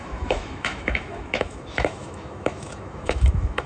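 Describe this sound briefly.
Utensil scraping and tapping against a bowl while thick cake batter is scraped out into a ceramic baking dish: a string of sharp, irregular clicks with a few soft thuds of batter dropping.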